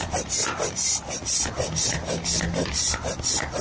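Air pump forcing air through its hose into a vinyl inflatable ride-on toy, with a rhythmic hiss about twice a second as the toy fills.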